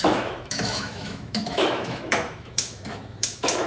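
A spoon stirring sugar and water in a saucepan, clinking and scraping against the pot in short, irregular strokes.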